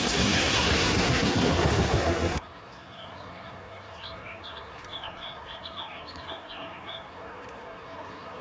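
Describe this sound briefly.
Passenger train hauled by an ÖBB Taurus electric locomotive passing close at speed.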